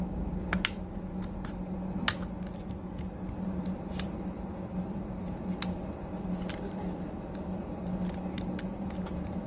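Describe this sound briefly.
Irregular sharp little clicks and taps of metal tweezers on the internal brackets and connectors of an opened Samsung Galaxy S20 Ultra.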